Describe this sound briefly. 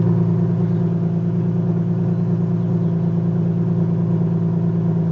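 Infiniti G35 coupe's 3.5-litre V6 running steadily at idle, heard from beneath the car by the exhaust tip. Under the engine note is a noise that the owner thinks comes from the clutch (an aftermarket single-mass flywheel with a six-puck clutch) and the catalytic converter.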